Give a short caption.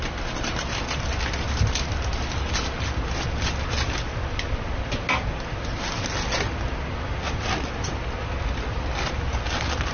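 Plastic courier mailer pouch crinkling and rustling as it is handled and cut open with scissors, in irregular crackles.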